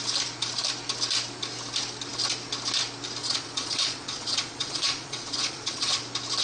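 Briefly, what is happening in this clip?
Homemade soda-can gamma-type Stirling engine with a CD flywheel, heated on a stove burner and running.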